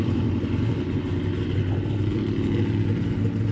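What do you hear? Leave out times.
A motor vehicle engine running.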